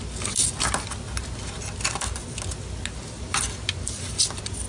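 A handful of small, sharp clicks and taps at irregular times: plastic and metal parts of a Sony Aibo ERS-7 neck assembly being handled and pried apart with a plastic spudger.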